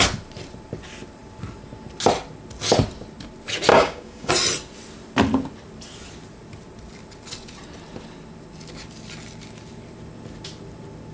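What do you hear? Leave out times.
Chef's knife cutting through raw pumpkin and knocking on a bamboo cutting board in irregular strikes.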